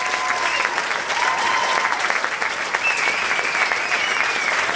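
Audience applauding and cheering: a steady mass of clapping, with a few voices calling out over it, one long high call about three seconds in.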